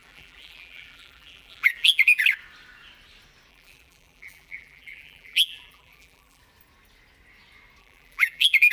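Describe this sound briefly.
Red-whiskered bulbul singing.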